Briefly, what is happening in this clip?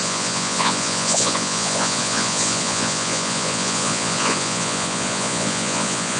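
Garden hose spray hissing steadily, with a few short, louder rushes of spray.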